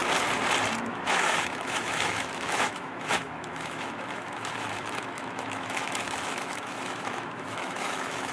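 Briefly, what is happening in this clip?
Thin plastic mailer bag crinkling and rustling as it is handled and torn open.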